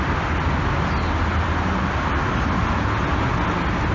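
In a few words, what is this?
traffic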